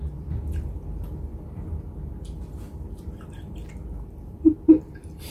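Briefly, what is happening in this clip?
A person eating and chewing.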